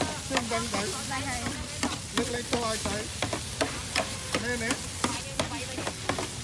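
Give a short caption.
Food stir-frying in a pan over a steady sizzle, with a utensil striking and scraping the pan in quick, irregular clinks.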